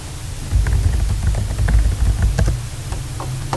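Computer keyboard typing: a quick, irregular run of key clicks starting about a second in, over a low rumble that swells with the first clicks.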